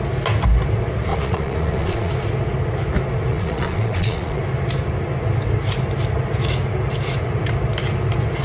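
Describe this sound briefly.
Metal kitchen tongs clicking and scraping against a metal roasting pan while baked chicken thighs and vegetables are moved about, many light clicks over a steady low hum.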